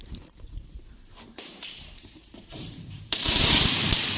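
A firecracker exploding inside a concrete tunnel about three seconds in: a sudden loud bang whose echo dies away over about a second.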